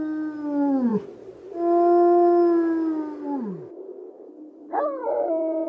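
Long, steady howls, one after another. The first two each hold one pitch and then slide down and fade out. A third begins about four and a half seconds in with a wavering start, then holds steady.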